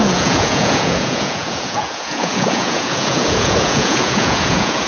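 Small waves washing in and out over the shore in shallow surf, a steady rushing of water.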